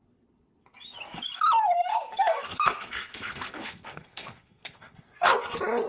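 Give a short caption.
Pit bull barking excitedly at a laser pointer's dot.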